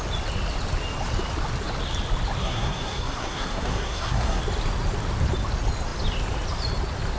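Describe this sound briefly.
Flowing stream water, a steady rush with a deep low rumble, with short high chirps scattered through it.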